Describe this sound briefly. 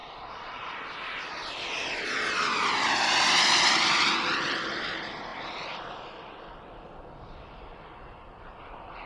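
Jet Central Mammoth turbine (48 lb thrust) of a large radio-controlled model jet, making two fast fly-bys.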